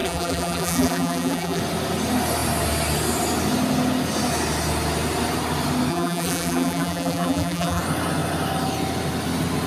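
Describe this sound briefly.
Kato SR-250SP-V rough-terrain crane's diesel engine running under load as its hydraulics swing the superstructure and raise the boom during a function test. The engine drone is steady, with its low note shifting several times as the controls are worked.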